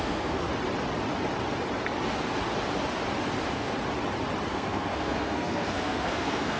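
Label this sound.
waterfall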